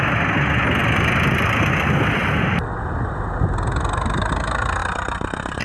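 Diesel tractor engines running steadily as a convoy of tractors and motorcycles passes close by, a dense continuous rumble with no single engine standing out.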